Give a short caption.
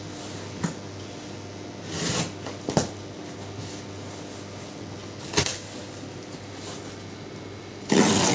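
A knife cutting packing tape and cardboard on a shipping box, with irregular scrapes and short rips of tape and card.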